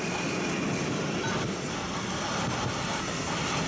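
Loaded container wagons of an intermodal freight train rolling past close by: a steady noise of steel wheels running on the rails.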